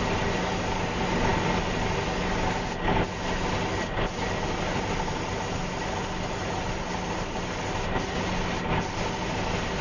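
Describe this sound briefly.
Gravity-feed air spray gun hissing steadily as it sprays paint, with a few brief breaks in the hiss. A steady hum runs beneath.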